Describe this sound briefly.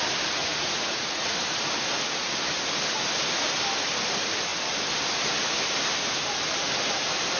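Waterfall pouring down a narrow rock gorge: a steady, bright rushing hiss of falling water.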